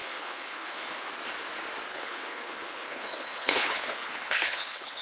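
Steady hiss of a flowing stream, with a sharp click about three and a half seconds in and another just under a second later.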